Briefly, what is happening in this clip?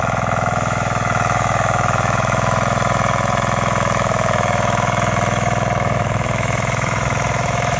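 KisanKraft 9 HP diesel power weeder's single-cylinder engine running steadily while its plough attachment turns the soil.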